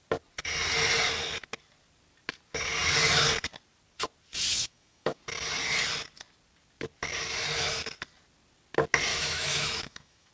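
Japanese hand plane (kanna) shaving a thin wooden board in about six strokes, each a hissing scrape of roughly a second, with small clicks as the plane is set back between strokes.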